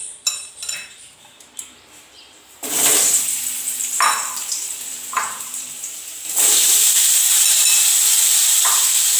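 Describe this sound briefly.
Potato wedges frying in hot oil in an aluminium kadai.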